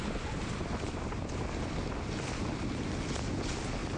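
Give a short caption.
Heavy wind rush on a helmet-mounted action camera's microphone during a fast mountain-bike descent, mixed with the hiss of tyres ploughing through soft snow.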